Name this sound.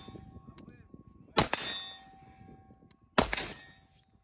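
rifle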